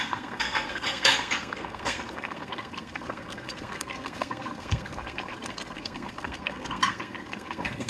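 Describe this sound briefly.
A stockpot of bak kut teh herbal soup bubbling steadily on the stove, with scattered clinks and knocks.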